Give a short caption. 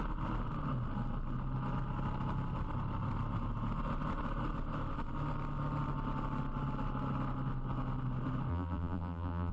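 Motorcycle engine running steadily while riding, its pitch shifting a little as the throttle changes, with wind rushing over the bike-mounted camera's microphone.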